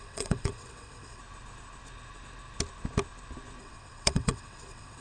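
Sharp clicks of computer buttons being pressed, in three quick groups: three near the start, two about three seconds in, and three more near the end.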